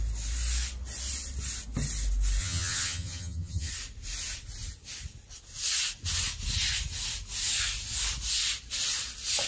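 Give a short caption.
Stiff-bristled deck brush scrubbing wet, soapy concrete paving in repeated scratchy back-and-forth strokes.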